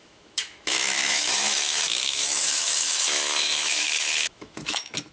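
Cordless electric ratchet running for about three and a half seconds as it backs out a rocker support plate bolt on a Harley-Davidson Twin Cam cylinder head, its motor whine shifting pitch twice as the load changes. A few light clicks follow after it stops.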